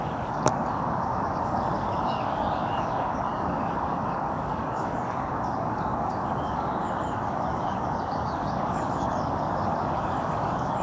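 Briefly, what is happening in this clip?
Outdoor spring ambience of wild birds chirping and singing over a steady rushing background.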